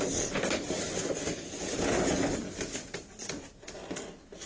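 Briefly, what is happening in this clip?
Cardboard box and clear plastic packaging tray being handled as a giant Funko Pop is pulled out of its box: rustling and scraping, with a few sharp knocks.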